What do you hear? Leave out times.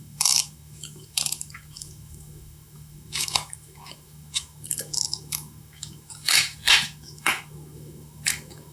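Close-up eating sounds: crisp crunches and chewing of a crispy fried chicken tortilla wrap, in scattered short bursts.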